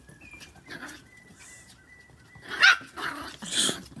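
Havanese dog barking: a few short, sharp barks in the second half, the loudest about three seconds in.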